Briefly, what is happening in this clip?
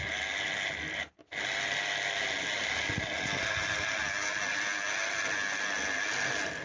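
Model locomotive's electric motor whirring as its driving wheels spin and scrub against the brass wire brushes of a Gaugemaster GM60 wheel cleaner.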